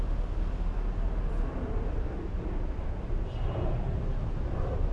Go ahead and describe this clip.
Soundscapes > Urban
SEA Airport: International Arrivals
Approaching the international arrivals pickup area at the Seattle-Tacoma International Airport (SeaTac). Recorded on Zoom F3 with stereo SO.1 omni mics clipped to open moon roof of car. Can hear ambient airport sounds of planes, cars, birds, and people talking.
field-recording, urban, airport, ambient